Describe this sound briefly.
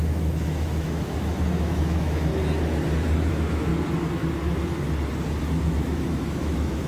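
Diesel passenger train pulling out of the station and rolling past close by.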